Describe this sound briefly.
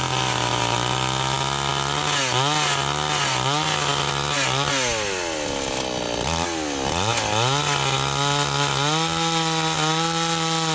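Two-stroke chainsaw cutting into a thick wooden slab.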